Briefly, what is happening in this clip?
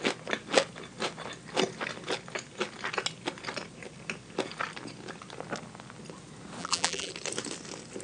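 Biting and chewing crispy fried chicken drumettes (tulip karaage), picked up close by a clip-on microphone.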